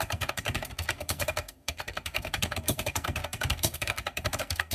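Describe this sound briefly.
iMagic G Keyboard II Echo plunger keyboard being typed on fast and without letup, a dense run of key clacks. The typing breaks off briefly a few times.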